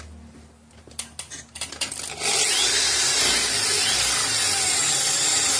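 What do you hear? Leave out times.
Maktec MT60 electric drill boring through a thin-walled metal square tube, after a few light handling clicks.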